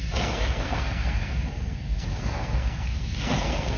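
Small waves washing in over a pebble beach, two soft hissing washes about three seconds apart, over a steady low rumble.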